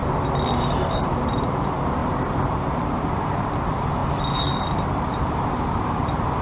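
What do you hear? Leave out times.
Spinning fishing reel being wound steadily as a fish on the line is brought in, a low continuous whirring with a faint hum and a few light ticks.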